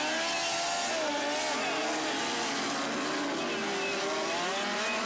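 Several midget race car engines running together, their pitch rising and falling as the cars change speed around the dirt oval.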